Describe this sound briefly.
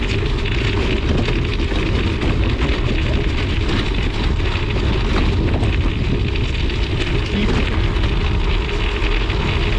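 Studded fat-bike tire rolling over lake ice, a steady, loud rumbling and crackling noise.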